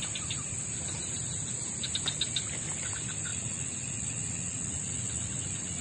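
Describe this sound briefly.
Steady high-pitched drone of insects such as crickets or cicadas, with a few short chirps scattered through.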